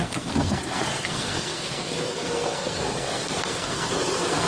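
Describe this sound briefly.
Rollover car wash gantry running, heard from inside the car: a steady motor hum with scattered clicks and knocks.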